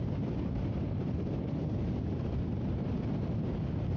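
Loud, steady wind rush on the microphone of a moving Honda ADV 160 scooter riding in a strong wind, with the scooter's running and road noise mixed in underneath.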